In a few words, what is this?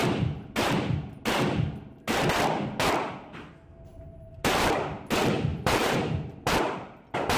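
machine gun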